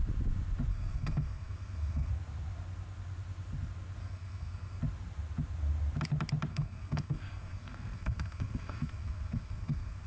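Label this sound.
computer mouse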